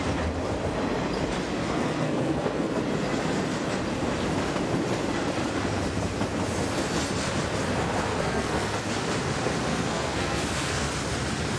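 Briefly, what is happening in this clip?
Norfolk Southern double-stack intermodal freight train of container-laden well cars passing at close range: a steady rumble and clatter of steel wheels on the rails.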